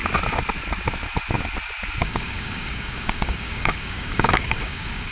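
Water heard from under the surface, through a camera's waterproof housing: a muffled steady rush from the waterfall with scattered clicks and knocks, the loudest few about four seconds in.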